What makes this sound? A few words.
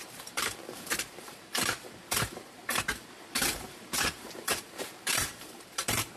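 hoe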